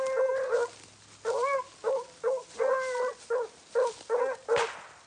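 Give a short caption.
Beagle hounds giving tongue as they run a scent line.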